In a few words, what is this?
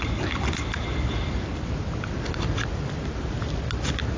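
utility knife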